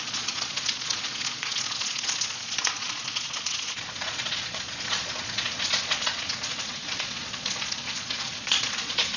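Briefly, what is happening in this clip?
Stir-fried flat rice noodles with beef sizzling and crackling in a hot frying pan.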